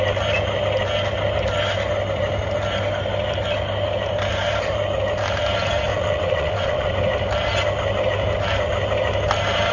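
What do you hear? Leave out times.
Remote-control toy construction vehicles running, giving a steady engine-like hum with a repeating pattern throughout.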